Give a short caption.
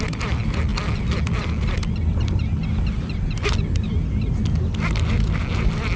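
Steady buzzing and chirping chorus of insects, with a low rumble underneath.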